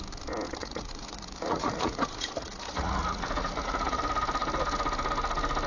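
A few sharp clicks, then from about three seconds in a car engine being turned over by its starter: a steady, rapid rhythmic churning with a faint steady high tone over it.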